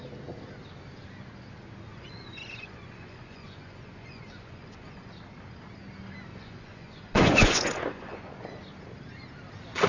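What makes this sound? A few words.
gunshot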